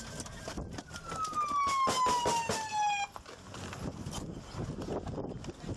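Several close gunshots in quick succession about two seconds in, the loudest sound here, while a police siren falls steadily in pitch and dies away. Road and vehicle noise runs underneath.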